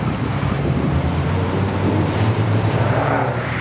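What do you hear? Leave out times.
Two track cars lapping a wet circuit, engines revving up and down through gear changes as they pass, one of them a SEAT Arosa fitted with a motorcycle engine.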